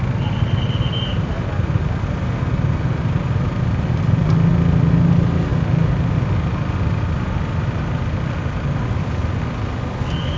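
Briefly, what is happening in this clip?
Steady roadside street ambience.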